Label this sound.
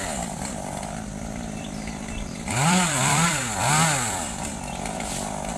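chainsaw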